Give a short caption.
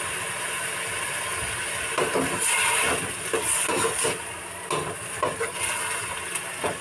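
Sweet potato tops sizzling as they are sautéed in a hot aluminium pot over a gas flame.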